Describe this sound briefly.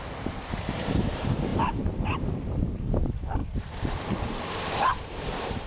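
Small dog giving short, sharp barks at irregular intervals, over the steady wash of small waves breaking on the shore.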